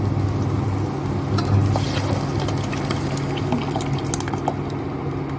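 Thick cooked dal being poured into a steel pot of hot fried onion masala, sizzling as it lands. A few light metal clicks come around the middle and again near the end, over a steady low hum.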